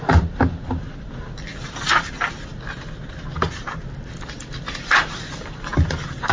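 A picture book being handled on a wooden desk: set down, opened, its pages turned and pressed flat, giving scattered knocks and taps with soft paper rustling between. The sharpest knocks come just after the start and a little past five seconds in.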